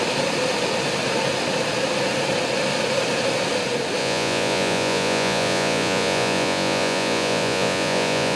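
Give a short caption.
Propane hand torch burning steadily, a loud even rush of flame, while it heats a copper pipe joint being brazed with a silver solder rod.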